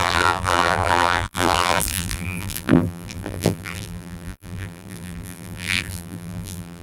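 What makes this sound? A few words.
tape runner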